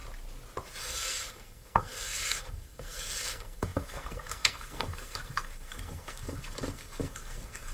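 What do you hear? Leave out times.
Wooden spatula stirring soapy liquid in a plastic basin, scraping and swishing against the bowl in repeated rhythmic strokes.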